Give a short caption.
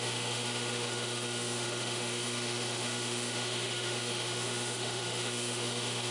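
2x72 belt grinder running steadily, its motor hum and belt hiss unbroken, while a pocket-knife blade is worked against the belt.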